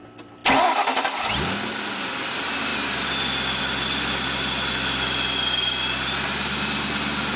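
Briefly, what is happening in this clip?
Supercharged 4.6-litre V8 of a 2001 Roush Mustang GT.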